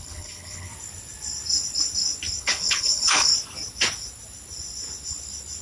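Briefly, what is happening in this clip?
Insects chirring steadily and high-pitched, with scattered sharp clicks and snaps.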